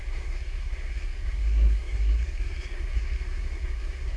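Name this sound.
car engine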